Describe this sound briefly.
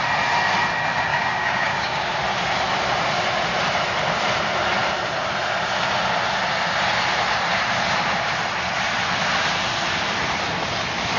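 Long freight train of container wagons passing at speed on electrified main line, its wheels rolling with a continuous rumble and clickety-clack over the rail joints.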